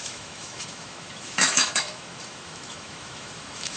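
Metal camp cookware clattering: a brief run of clinks and rattles about halfway through, handled off-screen.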